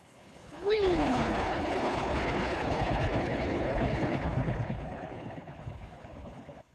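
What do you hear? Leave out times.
A train passing close by on the seawall line.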